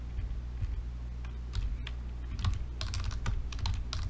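Typing on a computer keyboard: a few scattered keystrokes, then a quicker run of typing in the second half, over a low steady hum.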